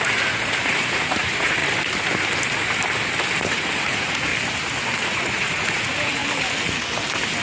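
Steady hiss of light rain falling on palm foliage and a wet path, with a few scattered drip ticks.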